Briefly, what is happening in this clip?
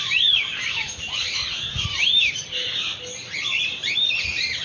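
Birds chirping: many short, high, overlapping chirps that keep coming, some rising and falling in pitch.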